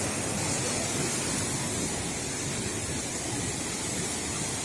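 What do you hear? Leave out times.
Mountain waterfall cascading over boulders.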